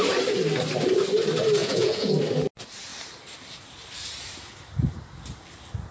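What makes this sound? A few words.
pigeon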